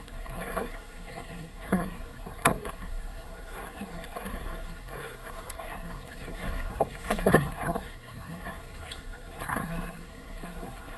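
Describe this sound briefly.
Choppy water slapping against the bow of a small boat held at a buoy.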